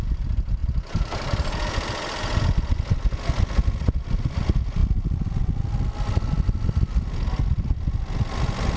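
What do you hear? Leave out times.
Motorcycle engine running as the bike rides along, heard through a clip-on external microphone.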